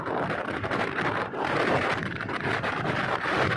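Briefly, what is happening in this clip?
Diesel railcar train running along the line: a steady, loud rattle and rumble of the wheels on the rails, with wind.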